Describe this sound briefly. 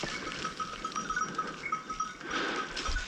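Small bells jingling faintly in the distance, coming and going, with scattered short rustling noises.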